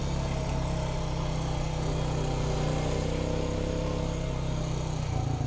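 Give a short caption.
Quad (ATV) engine running, its pitch rising and falling with the throttle.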